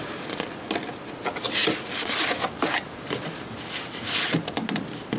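Sheets of card stock handled and slid over one another: a handful of short papery swishes and rustles with a few light taps.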